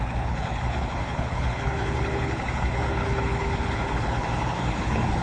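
Heavy diesel semi-truck engines rumbling steadily as trucks roll by in a slow convoy. A distant horn sounds twice, briefly, about two and three seconds in.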